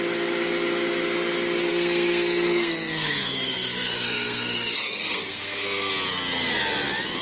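Electric juicer motor running as kale is pushed down the feed chute and ground. Its whine holds steady for about three seconds, then drops in pitch and wavers as the greens load the motor, and climbs again near the end.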